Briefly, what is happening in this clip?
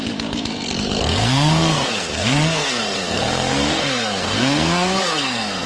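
Husqvarna two-stroke chainsaw cutting branches off felled red pine.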